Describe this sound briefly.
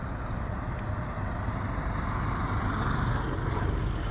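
A road vehicle passes by.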